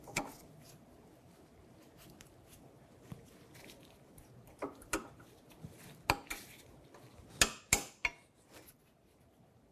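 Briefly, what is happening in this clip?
Pliers working a new steel cotter pin in the outer tie rod end's castle nut: scattered sharp metal clicks and clinks, with three close together late on.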